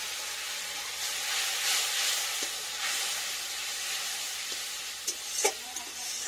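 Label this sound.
frying food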